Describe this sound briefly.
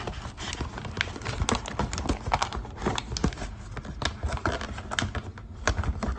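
A frozen pizza's cardboard box being torn open and handled, and its plastic wrap crinkling.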